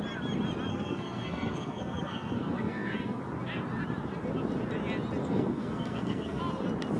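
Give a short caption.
Wind buffeting the microphone, with distant shouting from players and spectators.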